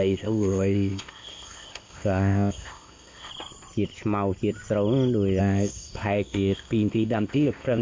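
A person talking in short bursts over a steady, high-pitched chirring of insects.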